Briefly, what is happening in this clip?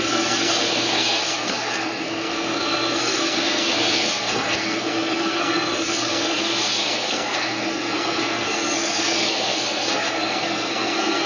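Hot-water extraction machine's vacuum drawing steadily through an upholstery tool as it is stroked across a fabric sofa cushion.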